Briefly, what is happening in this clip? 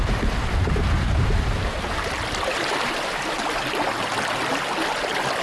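Small moorland stream running and trickling over stones, a steady rushing hiss.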